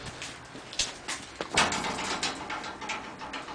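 A puppy scrabbling about: its claws tick and scrape as it paws up against a metal fence, with a couple of sharper knocks, the loudest about one and a half seconds in.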